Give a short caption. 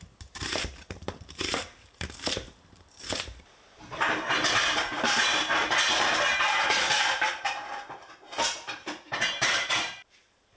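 Kitchen utensils and dishes clattering and knocking during home cooking.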